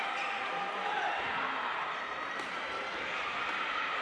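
Badminton doubles rally: rackets striking the shuttlecock a few times, with sports shoes squeaking on the wooden court floor, over the chatter of a busy hall.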